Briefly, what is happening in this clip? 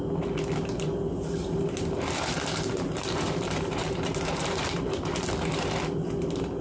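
Plastic zip-top bag crinkling and rustling in irregular bursts as coated chicken pieces inside it are handled.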